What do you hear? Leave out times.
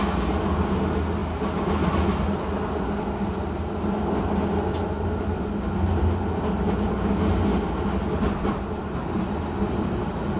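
Stockholm tram running along the line, heard from inside the car: a steady rumble of wheels on rail over a low motor hum.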